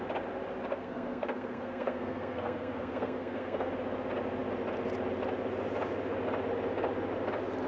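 Railroad rotary snow plow train working up the track, a steady diesel drone at an even pitch, with frequent irregular sharp clicks and ticks over it.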